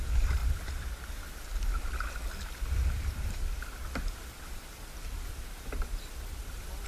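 Kayak being paddled on a river: paddle strokes in the water, over a low rumble of wind buffeting the microphone, with a couple of faint knocks in the middle.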